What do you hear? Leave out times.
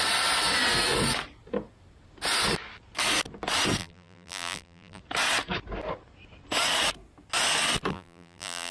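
Cordless drill boring a row of small holes through cracked ATV fender plastic.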